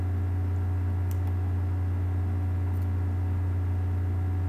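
Steady low electrical mains hum, with two faint brief clicks about a second and three seconds in.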